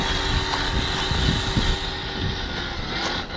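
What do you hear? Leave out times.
Electric motor and gear drivetrain of a 1/7-scale RLAARLO MK-07 RC Jeep crawler whining as it works over rock, its pitch shifting with throttle and load, with scattered scrapes and knocks.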